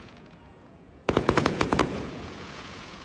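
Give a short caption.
Fireworks display.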